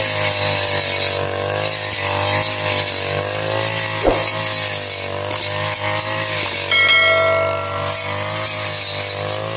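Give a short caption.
Backpack brush cutter's small petrol engine running hard while cutting weeds, its speed wavering up and down as the cutting head swings through the growth.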